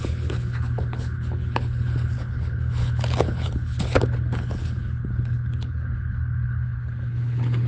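Small plastic toy pieces being handled: scattered light clicks and scrapes, with two sharper clicks about three and a half and four seconds in, over a steady low hum.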